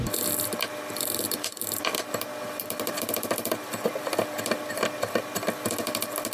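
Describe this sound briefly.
Chopsticks clicking and scraping against a glass bowl as instant bibim-myeon noodles are tossed with their sauce.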